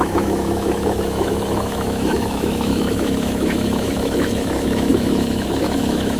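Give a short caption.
Descaling solution gushing from a hose outlet into a plastic bucket and churning the liquid, over the steady hum of the pressure washer pumping it through its heater coil.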